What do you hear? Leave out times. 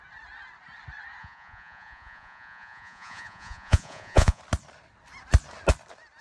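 A large flock of snow geese calling overhead: a dense, unbroken chatter of high-pitched honks.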